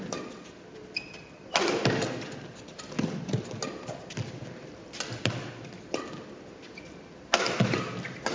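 A fast badminton rally: rackets smacking the shuttlecock, with squeaks of court shoes and footfalls between the hits. The sharpest hits are about 1.5 seconds in and near the end, and the hits ring briefly in the hall.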